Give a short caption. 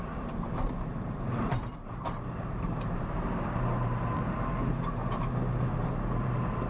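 Farm tractor's diesel engine running, heard from inside the cab as the tractor is driven, its note shifting up and down.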